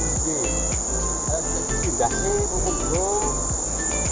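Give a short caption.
A chorus of insects drones steadily at a high pitch, over the rush of a fast-flowing river.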